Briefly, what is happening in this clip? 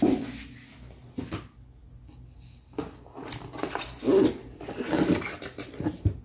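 Handling of product packaging: a paper manual's pages rustling and cardboard inserts pulled from a box.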